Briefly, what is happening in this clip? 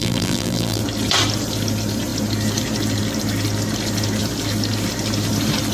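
Metal tongs clinking against a stainless-steel skillet as cooked cabbage is tossed: a few single sharp clicks.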